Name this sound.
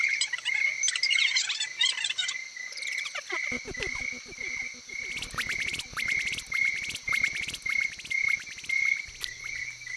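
frog chorus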